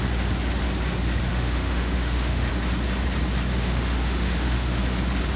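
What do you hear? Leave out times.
Antique belt-driven threshing machine running steadily, with a dense rushing clatter of straw and chaff going through it and out the blower stack over a constant low drone of the drive.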